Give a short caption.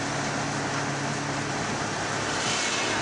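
Car driving at road speed, heard from inside the cabin: a steady roar of road and wind noise with a low engine hum underneath.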